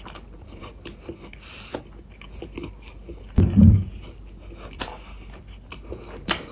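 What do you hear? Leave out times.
Close-miked eating sounds: wet chewing, biting and lip-smacking of someone eating sausage, egg and gravy-soaked rice by hand, a stream of short sticky clicks and smacks.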